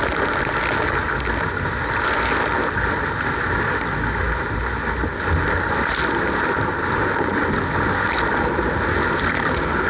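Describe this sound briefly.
Sea kayak being paddled through rough, wind-driven chop: a steady rush of wind and water.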